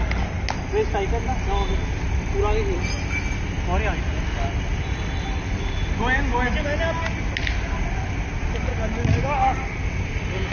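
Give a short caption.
Footballers' scattered shouts and calls during a game, with sharp knocks of the ball being kicked several times, over a steady low background hiss.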